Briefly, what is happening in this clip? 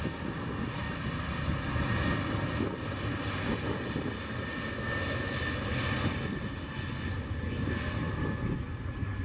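Airbus A320neo's Pratt & Whitney PW1100G geared turbofans spooling up to takeoff thrust for the takeoff roll.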